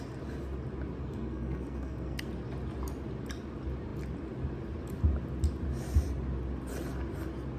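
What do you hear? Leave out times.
Close-miked eating sounds: chewing with many short wet mouth clicks and smacks as a person eats rice and mutton curry by hand.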